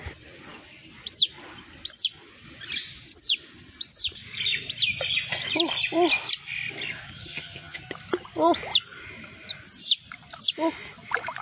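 A bird calling over and over: short, high chirps that rise and then fall, about one a second, with a few lower, voice-like calls among them.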